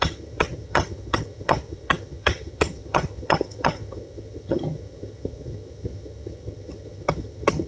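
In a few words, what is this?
hand tool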